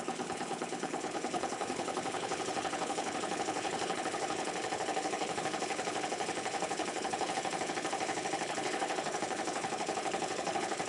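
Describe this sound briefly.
Stuart triple-expansion model steam engine running fast on compressed air: a rapid, even stream of exhaust beats and mechanical clatter.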